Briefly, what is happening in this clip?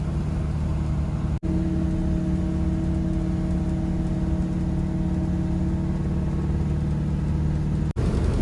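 Old pickup truck's engine droning steadily at highway cruising speed with road and wind noise, heard from inside the cab. The engine note jumps to a different pitch at three abrupt cuts, and after the last one the wind and road noise grow louder.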